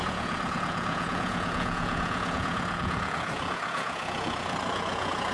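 Farm tractor engine running steadily, with a brief knock about three seconds in.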